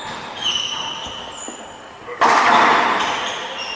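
A racquetball hit hard, one loud crack about two and a half seconds in that rings on in the echo of the enclosed court. Sneakers squeak on the hardwood floor around it.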